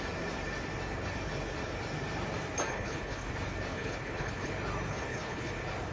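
Steady running noise of machine-shop machinery, dense and even with a few faint steady tones. About three seconds in there is a single sharp metallic click.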